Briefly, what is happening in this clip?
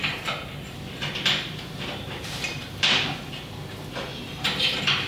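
Metal parts and hand tools being handled while bolts are fitted: irregular short scrapes and clicks.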